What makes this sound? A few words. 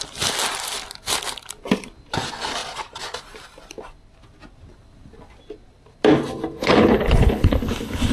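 plastic wrap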